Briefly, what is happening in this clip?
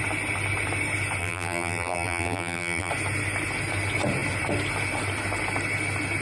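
Broth with diced potatoes and cherry tomatoes bubbling at a boil in a pan, with scattered small pops over a steady hum.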